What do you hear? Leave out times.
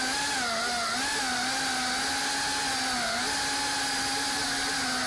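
FPV quadcopter's brushless motors and propellers whining steadily, the pitch wavering up and down as the throttle is worked.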